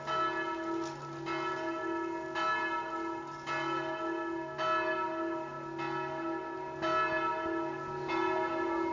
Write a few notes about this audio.
Bells ringing on a Sunday at 6pm